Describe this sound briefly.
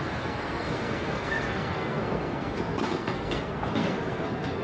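Okinawa Yui Rail monorail train pulling into the station and slowing to a stop beside the platform doors.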